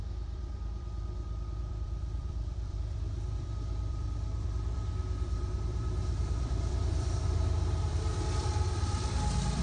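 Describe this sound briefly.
Diesel-electric freight locomotive approaching and passing. The low rumble of its engine.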